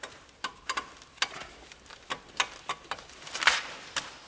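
Steel caliper retainer spring being pressed and levered onto a brake caliper by hand: irregular metallic clicks and taps, with a longer, louder scrape about three and a half seconds in.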